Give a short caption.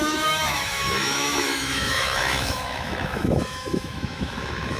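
Align T-Rex 700 RC helicopter's YS 91SRX nitro glow engine, fitted with a Hatori muffler and tuned rich, running in aerobatic flight.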